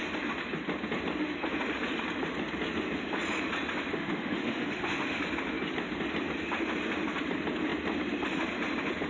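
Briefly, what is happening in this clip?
Freight train cars rolling past a grade crossing: a steady loud rumble with the clickety-clack of wheels over the rail joints.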